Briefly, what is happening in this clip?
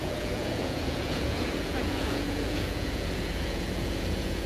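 Tyne and Wear Metrocar heard from inside the car.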